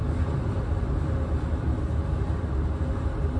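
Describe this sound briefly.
Steady low rumble of a large car ferry's engines running slowly as it berths, heard from the open deck, with no change in level.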